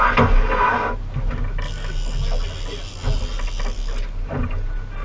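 Boat engine running with a steady low hum under wind and water hiss. A louder rush of noise comes in the first second, and a few light clicks are scattered through.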